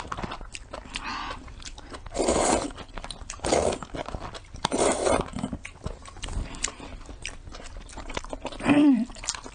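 Close-miked eating: noodles slurped in three noisy bursts, between wet chewing and many small clicks of chopsticks and mouth. A brief hummed vocal sound comes about eight and a half seconds in.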